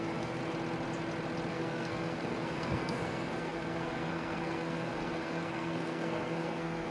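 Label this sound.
tractor engine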